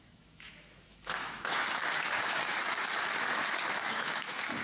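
Audience applauding. It starts about a second in, holds steady for a few seconds and dies away near the end.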